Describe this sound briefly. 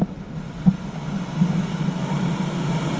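Ocean surf breaking over a rocky shore, a steady wash of waves.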